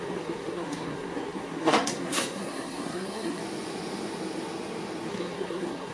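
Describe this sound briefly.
Train running at speed, heard from inside the driver's cab: a steady low running hum.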